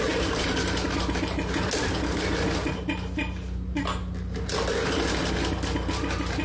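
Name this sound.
small engine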